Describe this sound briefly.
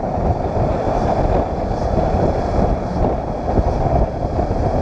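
Motorcycle riding along a street, heard from the bike: a steady low engine note under heavy wind rush on the microphone.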